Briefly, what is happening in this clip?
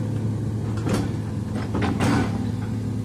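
Hitachi hydraulic excavator's diesel engine running steadily as it digs, broken by several sharp metallic clanks from the bucket and arm linkage.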